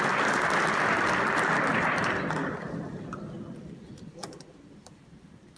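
Theatre audience applauding, the clapping dying away over a few seconds into a hush with a few isolated small clicks.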